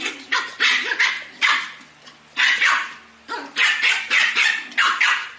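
Puppies at play, one yapping in a rapid series of high-pitched barks, two or three at a time in quick clusters.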